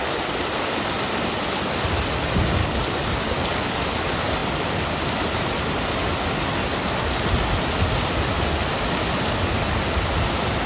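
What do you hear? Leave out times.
Floodwater rushing and churning over a road edge, a steady noisy rush throughout.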